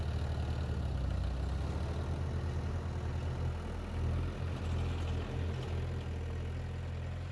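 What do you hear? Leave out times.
Heavy diesel engine of earthmoving machinery running steadily at a low pitch.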